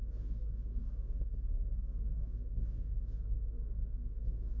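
2018 Toyota Sienna's 3.5-litre V6 idling with a steady low rumble. The engine has been misfiring on its ignition coils, which the mechanic puts down to a bad engine ground.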